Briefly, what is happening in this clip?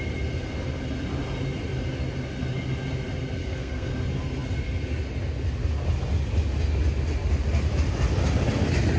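Freight cars rolling past close by: a steady heavy rumble of steel wheels on rail with clickety-clack.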